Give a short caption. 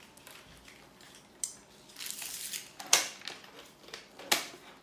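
Plastic toy pieces and an L.O.L. Surprise! Under Wraps doll capsule being handled on a tabletop: scattered light clicks and rustles.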